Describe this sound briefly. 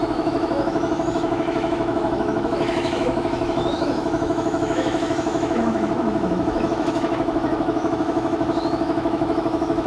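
Electric RC touring cars' motors whining, pitch rising and falling over and over as they accelerate and brake around the track. Under them a steady mechanical hum of one constant pitch is the loudest sound.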